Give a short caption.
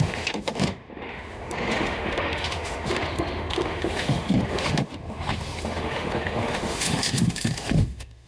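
Rustling and clicking of handling for the first part.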